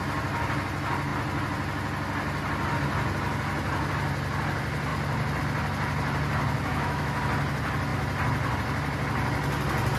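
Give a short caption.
Engine of a two-in-one concrete mixer and material-lift machine running steadily, driving the lift hoist as its bucket travels on the tower.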